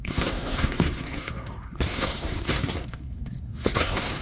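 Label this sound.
plastic film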